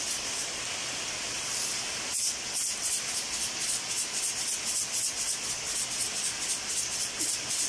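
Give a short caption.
A large pot of chicken stew simmering on the stove with a steady hiss.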